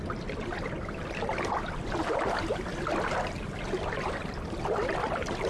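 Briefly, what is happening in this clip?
Small waves lapping and splashing against the shore of a glacial meltwater lagoon.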